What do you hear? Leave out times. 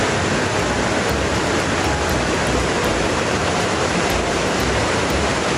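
River water rushing over rocks and small cascades: a loud, steady wash of water.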